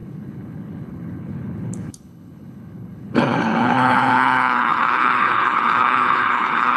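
A loud, long roar that starts suddenly about three seconds in and holds steady, after a low rumble that swells and cuts off about two seconds in.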